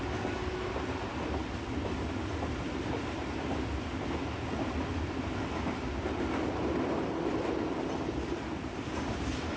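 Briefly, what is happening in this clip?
Rehman Baba Express passenger train running at speed, heard from aboard: a steady rumble of wheels on the rails with the clatter of the coaches, swelling slightly a couple of times.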